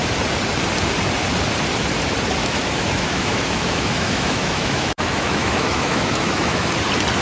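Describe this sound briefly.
Heavy rain pouring down in a steady, even hiss.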